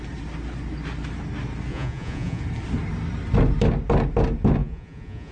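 Five quick knocks on a closed interior door, about four a second, coming in a little before the end after a low steady hum.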